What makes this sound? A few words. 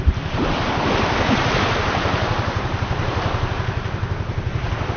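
wind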